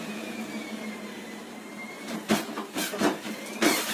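Treadmill running: a steady motor hum with a faint whine that sinks slowly in pitch, then rises again. A few thumps from about two and a half seconds in, and another near the end, as feet land on the moving belt.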